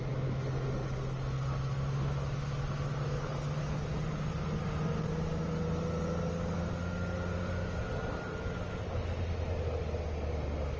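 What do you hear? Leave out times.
Motorcycle engine running under way, with wind and road noise.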